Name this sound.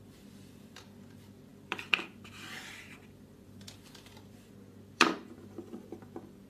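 plastic toys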